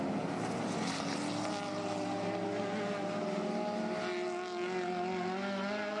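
A field of race cars at racing speed, several engine notes overlapping, their pitches sliding down and back up as they go through a corner and away.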